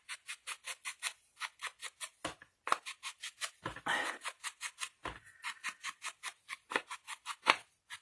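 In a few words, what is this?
ink pad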